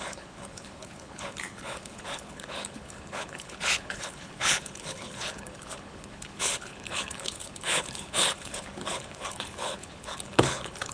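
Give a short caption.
Six-week-old kuvasz puppy chewing and gnawing a chunk of raw meat, in irregular wet clicks and smacks.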